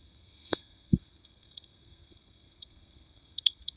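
A few faint computer mouse clicks in near silence: a sharp click a little before a second in, a duller knock just after, and a few soft ticks near the end.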